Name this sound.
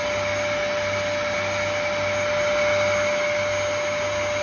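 vacuum cleaner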